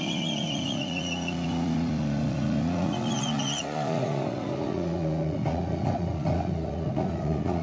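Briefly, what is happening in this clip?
Muscle-car engines revving hard.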